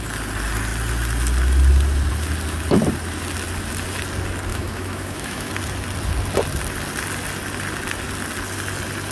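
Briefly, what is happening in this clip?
Capsicum and mushrooms sizzling in a frying pan on a portable gas canister stove.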